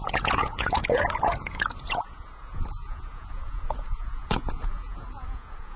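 Water sloshing and bubbling against a waterproof action camera held at the surface, a dense splashy crackle that stops about one and a half seconds in as the camera lifts clear. After that there is only a faint steady hum, broken once by a single sharp drip-like click.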